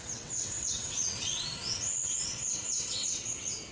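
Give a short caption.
A songbird singing.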